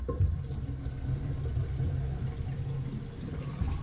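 Lavatory sink draining freely down its freshly cleared drain: a steady low rumble of water running through the trap and drain pipe that dies away near the end. It follows a sharp click as the faucet handle is shut off.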